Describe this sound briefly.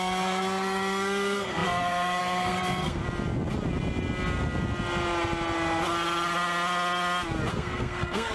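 Yamaha TZ250 two-stroke racing engine at full throttle: the revs climb and drop back with each quick upshift, again and again. Several times the steady note breaks into a rough, crackling off-throttle sound while braking and downshifting into corners.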